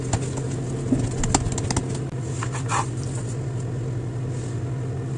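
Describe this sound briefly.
Soft pats and taps of hands kneading a ball of dough on a stone countertop, over a steady low electrical-sounding hum.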